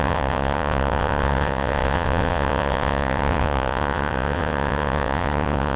Thats just a quiet night on the bicycle bridge surpassing Åboulevard.
Region Hovedstaden, Danmark, European Union